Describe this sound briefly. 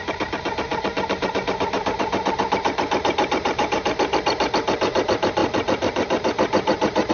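Small DIY lathe's spindle motor running while a carbide insert turns a 15 mm aluminium bar, a steady whirring with a fast pulsing chatter.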